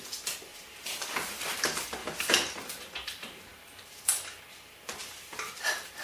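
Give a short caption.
Light metallic clinks and clicks of spacers, washers and axle fittings being handled onto a hub motor's axle as the wheel is seated in the rear dropouts, scattered irregularly with handling rustles.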